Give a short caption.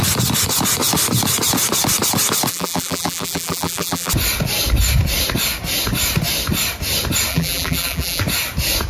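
Hand air pump inflating a chamber of an inflatable kayak.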